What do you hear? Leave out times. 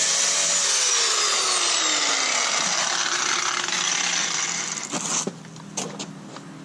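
Corded angle grinder with a thin cut-off wheel cutting through rusted steel rocker-panel sheet metal, its motor pitch sagging and recovering under the load.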